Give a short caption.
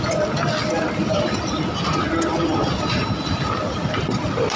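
Motorized sliding skylight running, a steady hum.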